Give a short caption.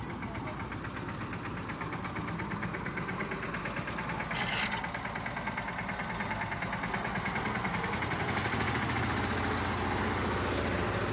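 A 16 hp Kailash mini tractor's engine running steadily with a fast, even beat while its rear rotavator works the soil and weeds.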